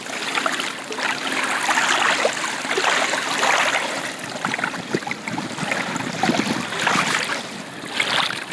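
Small waves lapping against a reedy shoreline in uneven washes.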